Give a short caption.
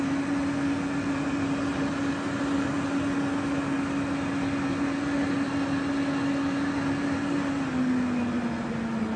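Commercial blender motor running steadily, blending a milk-and-fruit milkshake in its jar.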